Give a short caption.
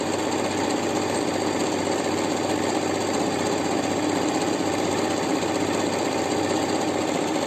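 Usha Janome electric sewing machine running steadily at speed, stitching a seam through fabric.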